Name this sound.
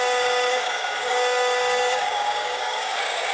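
model train sound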